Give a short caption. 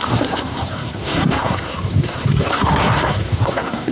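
Shallow paddy water sloshing and splashing around a person's legs as they wade.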